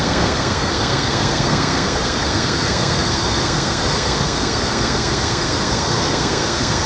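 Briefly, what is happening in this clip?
Steady city ambience in an open plaza: an even, unbroken rushing noise of distant traffic and surroundings, with no distinct events.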